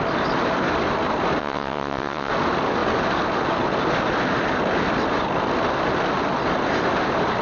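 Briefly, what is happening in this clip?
Steady rushing wind noise on the microphone of a camera riding on a moving e-bike.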